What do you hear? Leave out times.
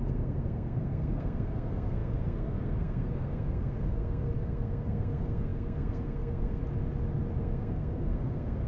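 Airbus A350-900 cabin noise on the approach: a steady rumble of airflow and engines heard from inside the cabin.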